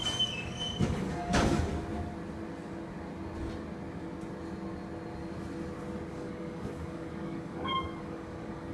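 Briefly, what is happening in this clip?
Otis elevator doors sliding shut.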